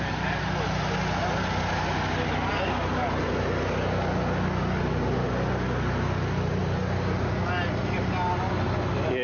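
A heavy machine's engine idling steadily.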